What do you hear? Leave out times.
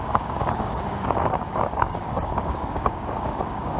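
Strong beach wind buffeting the microphone: a steady low rush with small gusty swells, from wind strong enough to lift dry sand and carry it along the beach.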